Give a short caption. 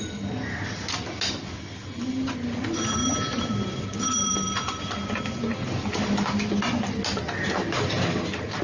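Metal spoon beating raw eggs with sliced onion and coriander in a ceramic bowl.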